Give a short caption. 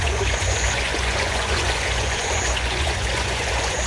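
River water running steadily.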